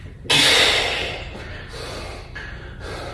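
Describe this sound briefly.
A man breathing hard under the strain of barbell front squats.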